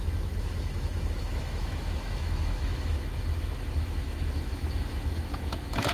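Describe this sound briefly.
Steady low rumble inside a 2018 Ford F-250 pickup's cabin.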